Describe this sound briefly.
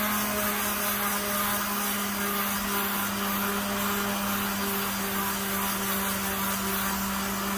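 Electric palm sander with 120-grit paper running steadily while sanding the factory varnish off a wooden axe handle.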